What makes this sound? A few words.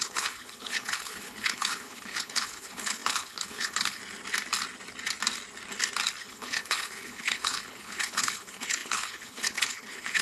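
marble machine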